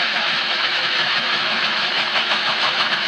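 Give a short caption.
Union Pacific 3985, a 4-6-6-4 Challenger steam locomotive, working hard as it approaches: a rapid, even beat of exhaust chuffs over a steady hiss of steam.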